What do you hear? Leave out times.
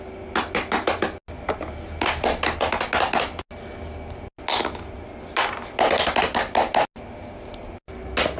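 Bursts of rapid, sharp clicking, several quick clicks at a time, repeated over and over with short pauses between.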